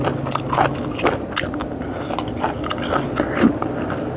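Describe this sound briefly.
Close-miked eating of boiled whole frogs with lettuce: steady chewing broken by irregular crisp crunches and clicks as the small bones and leaves are bitten through.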